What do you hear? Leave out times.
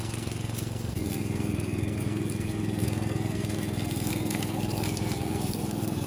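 Small engine-driven water pump running steadily as it pumps water out of the pond.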